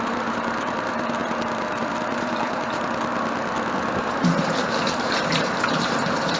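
Kitchen tap running into a stainless steel sink while gloved hands rinse something under the stream, over a steady background hum. Light clattering in the sink begins about four and a half seconds in.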